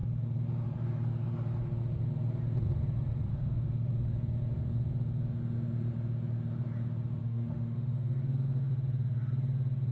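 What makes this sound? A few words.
boat engine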